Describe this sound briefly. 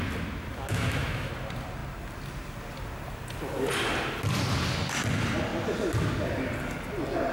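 A basketball bounced on a wooden sports-hall floor, five separate thumps with a short ringing echo after each.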